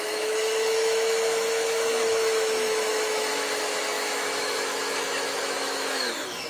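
Kawasaki-branded electric high-pressure washer's motor and pump switched on and running with a loud steady hum and hiss while the gun is held open to prime it until water comes out. It is switched off near the end and winds down with a falling pitch.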